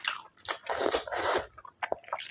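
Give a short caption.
Close-up eating: wet chewing, lip smacks and mouth clicks from a person eating dhido and mutton curry by hand.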